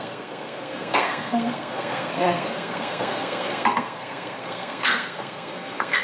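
Pull-tab lid of a metal tomato paste can being worked open by hand: a scratchy metal rasp for the first second or so, then a few sharp clicks.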